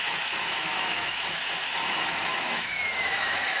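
Valve seat grinder running a 30-degree stone on a pilot, lightly grinding the top of a valve seat: a steady hissing whir with a faint whine that sinks slightly in pitch, stopping just before the end. It is a light top cut to move the valve's seat contact line, which sat too far down the edge.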